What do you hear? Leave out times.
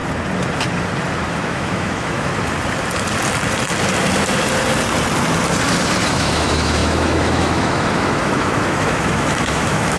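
Road traffic: cars driving past with engines running and tyre noise, slowly growing louder.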